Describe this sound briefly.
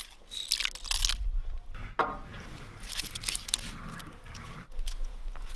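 Dry crackling and rustling of bay leaves and papery garlic bulbs being handled and dropped into a pot, in short irregular bouts.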